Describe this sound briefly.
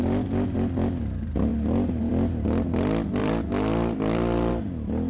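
Can-Am Outlander XMR 650 ATV's V-twin engine revving up and down under changing throttle while riding.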